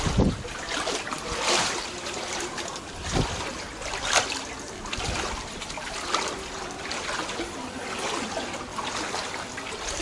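Wading steps through shallow floodwater: irregular swishing and splashing water, with a few low thumps.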